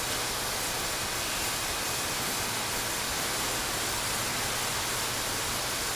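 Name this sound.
background hiss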